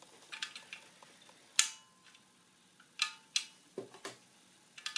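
Scattered sharp clicks and clinks from small hard objects knocking, several ringing briefly. The loudest comes a little over one and a half seconds in, and there is a duller thud about four seconds in.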